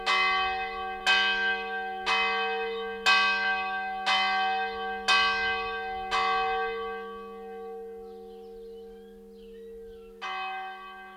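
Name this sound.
church bell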